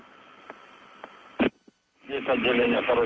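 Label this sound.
radio voice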